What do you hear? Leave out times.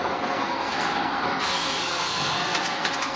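Steady running noise of sawmill lumber-handling machinery, with a faint hum and irregular clacking and rattling throughout.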